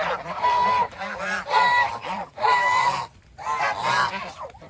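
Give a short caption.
A flock of domestic geese honking and calling.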